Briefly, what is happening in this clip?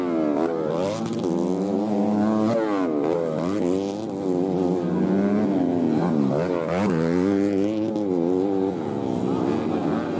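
Modified underbone (bebek) racing motorcycles being ridden hard around a dirt grasstrack. More than one engine is heard, each rising in pitch under acceleration and dropping back at gear changes and corners, over and over.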